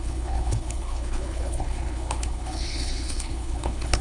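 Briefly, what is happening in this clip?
Computer keyboard typing and mouse clicks.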